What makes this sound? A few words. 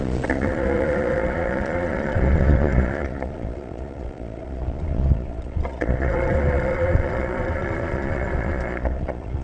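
bicycle ride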